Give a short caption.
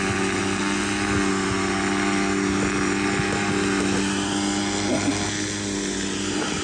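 A steady electrical hum holding several even tones, with a few faint short ticks and taps scattered through it.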